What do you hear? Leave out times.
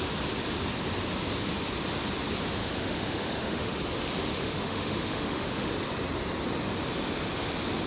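Steady rushing of flowing river water, a loud even noise with no pitch.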